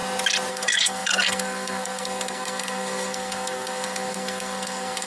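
A few brief light scrapes and clicks from a hand tool worked against the engine block, about half a second to one and a half seconds in, then only a faint steady electrical hum.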